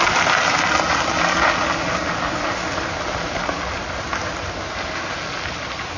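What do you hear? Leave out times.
Fat e-bike tyres crunching over a gravel driveway as the bike pulls away, fading steadily as it rides off.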